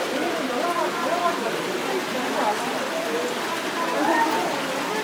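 Steady rush of running water from an artificial waterfall in an aquarium exhibit, with the voices of other people chattering underneath.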